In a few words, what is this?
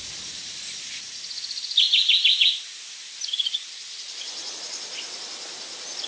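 birds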